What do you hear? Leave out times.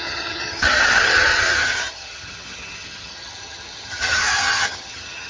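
Cordless power saw running.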